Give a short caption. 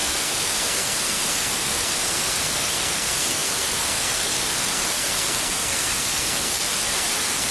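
Loud, steady white-noise static with no other sound in it, the hiss of a broken or empty audio track.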